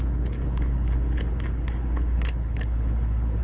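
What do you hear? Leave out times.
A steady low hum, with scattered small clicks and cracks of raw freshwater crab shells being pulled apart by hand and a utensil tapping a plate.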